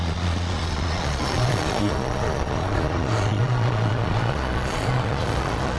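Large truck's engine idling, a steady low drone.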